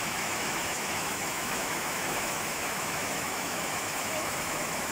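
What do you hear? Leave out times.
Heavy rain falling steadily, a constant even hiss with no breaks.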